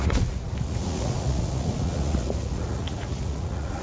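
A single sharp click of a wedge striking a golf ball off a tight fairway lie, about a third of a second in, heard from a distance. Steady wind rumbles on the microphone after it, with a faint tap midway.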